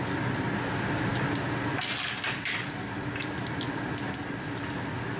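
Cumin seeds sizzling steadily in hot olive oil for a tadka, with a few sharp clinks of kitchenware about one and a half to two and a half seconds in.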